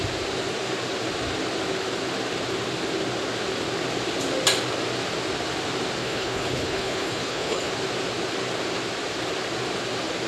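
Steady background noise with a faint hum, broken once about four and a half seconds in by a single sharp click.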